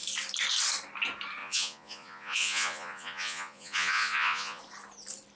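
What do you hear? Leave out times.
Close-up wet eating sounds: fingers squishing rice with dal and curry on the plates, with chewing and lip smacks from two people eating by hand, coming as a quick, irregular patter of small squelches and clicks. A faint steady hum runs underneath.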